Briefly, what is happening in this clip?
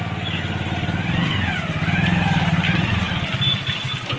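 Small commuter motorcycle engine running steadily at low speed while towing a two-wheeled cart.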